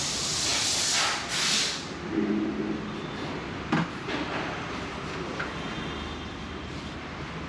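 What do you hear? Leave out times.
Aprilia RS 457 parallel-twin engine running at low speed.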